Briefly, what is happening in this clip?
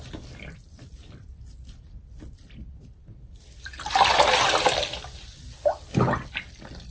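A soaked sponge squeezed by hand in a sink of soapy water.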